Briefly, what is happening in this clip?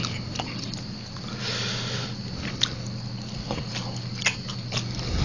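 Close-miked eating by hand: chewing and biting on rice and side dishes, with many short wet mouth clicks and smacks. A steady low hum and a faint steady high whine run underneath.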